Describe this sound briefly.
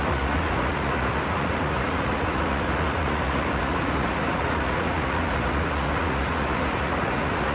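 Steady airliner cabin noise, the constant drone and hiss of the engines and airflow, heavy in the low end.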